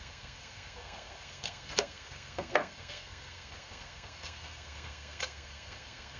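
A few sharp knocks, the loudest about one and a half and two and a half seconds in, over a steady low rumble.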